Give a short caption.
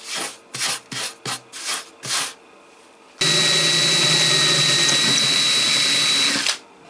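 Electric drill boring new bridge-pin holes through a guitar's spruce top.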